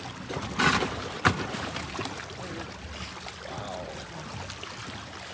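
Water splashing and sloshing against a boat's side as a crowd of sharks thrashes at the surface, with a louder splash about a second in and a sharp knock just after.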